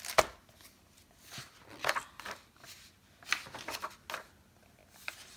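A hardcover picture book being opened and its pages turned by hand: a sharp tap about half a second in, then several short papery swishes and rustles.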